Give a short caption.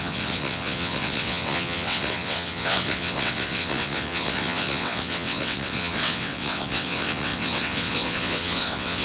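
Foos-built Petschel Storage Battery Co. hit-and-miss gas engine running, its twin flywheels turning, with a steady low engine note and fine clicking throughout.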